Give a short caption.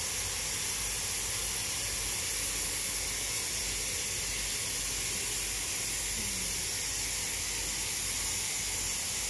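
Steam locomotive No. 824 hissing steam steadily.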